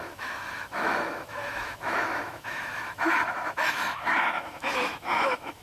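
A person panting and gasping hard while running, with quick breaths about two a second. The breaths get faster and voiced near the end, with short whimpering cries.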